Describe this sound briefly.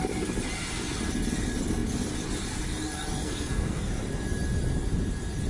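VIA Rail Siemens Venture passenger train rolling past and pulling away, its wheels and cars making a steady rumble and hiss with faint wheel squeal.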